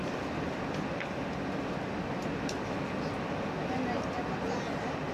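Steady running noise of a JR Hokkaido 789-series electric express train heard from inside the carriage at speed, with a sharp click about a second in.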